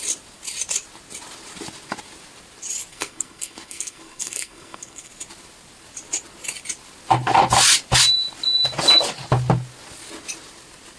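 Pinking shears snipping through cotton fabric in a series of soft, short cuts. About seven seconds in comes a louder stretch of clicks and rustling from handling the shears and fabric.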